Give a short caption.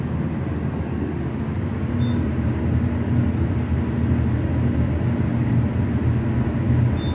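Hydraulic elevator cab descending: a steady low rumble and hum from the ride and machinery.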